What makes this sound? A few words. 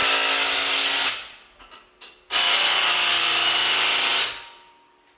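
power tool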